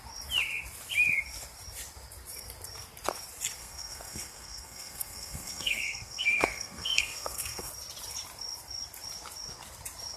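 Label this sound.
bird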